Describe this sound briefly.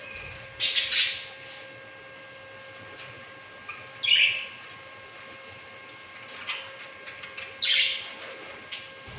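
A flock of budgerigars calling.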